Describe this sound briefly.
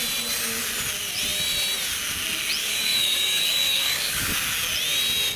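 Electric hand drill boring pilot holes into the wooden door frame through the screw holes of a night-latch keeper plate.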